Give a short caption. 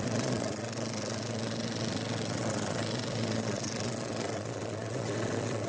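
Bench drill press running steadily with a sanding drum in the chuck: a constant motor hum under the hiss of a wooden slingshot fork being sanded against the spinning drum.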